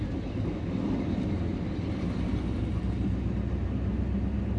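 Car engine running steadily with road noise, heard from inside a moving car: an even, low drone.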